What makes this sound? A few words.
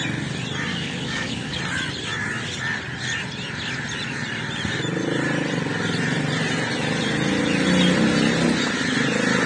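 vehicle engine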